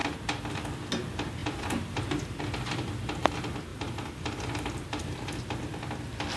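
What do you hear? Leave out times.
Water dripping from a leaking brass drain elbow and PVC trap: many small irregular ticks over a low steady hum.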